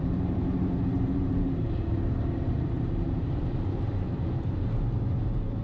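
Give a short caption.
BMW M135i xDrive (F40) turbocharged four-cylinder under hard acceleration, heard from inside the cabin: its pitch climbs slowly through the gears and drops sharply at each upshift, several times, over steady tyre and road noise.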